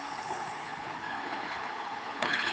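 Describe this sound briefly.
Liebherr R950 Demolition excavator working a building down: its diesel engine runs steadily, with sharp crashes of breaking and falling masonry now and then.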